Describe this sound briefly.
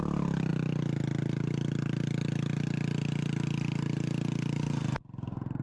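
Motorcycle engine running at a steady speed while riding.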